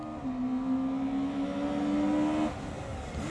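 Honda Civic rally car's engine at high revs, coming closer. Early on the pitch drops quickly as it shifts up, then the revs climb steadily. About two and a half seconds in it suddenly lifts off the throttle, and it gets back on the power near the end.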